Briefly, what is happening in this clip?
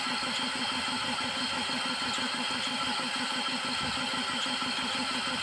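Old belt-driven piston air compressor running steadily with a fast, even pulsing and a strong low hum, pumping up its air tank.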